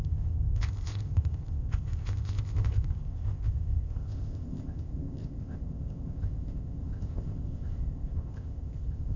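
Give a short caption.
Steady low rumble of a moving overnight highway bus, engine and road noise heard from inside a passenger compartment.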